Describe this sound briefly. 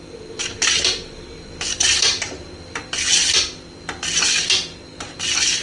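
Kitchen knife cutting through set agar-agar jelly and scraping on the bottom of a steel pan, about seven separate scraping strokes, the first the loudest.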